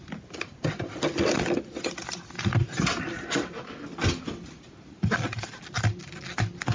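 Handling of a metal Pokémon card tin and its foil booster packs: scattered clicks and knocks with light crinkling, a sharp knock near the end.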